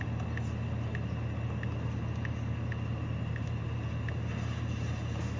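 Car engine idling, heard inside the cabin while stopped at a red light, as a steady low hum. A faint, regular ticking at about two ticks a second runs over it and stops a little over three and a half seconds in.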